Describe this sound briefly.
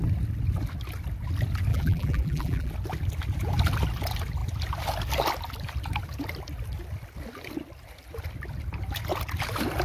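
Choppy lake water lapping and splashing, with wind rumbling on the microphone.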